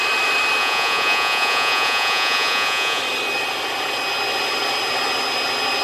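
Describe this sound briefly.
Homemade turbojet engine starting up.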